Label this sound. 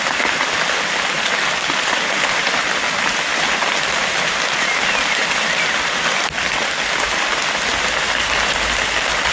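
rain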